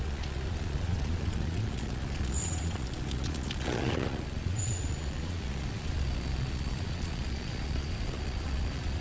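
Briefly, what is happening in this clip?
Steady rain falling on wet pavement, with traffic running on the wet road alongside as a constant low rumble.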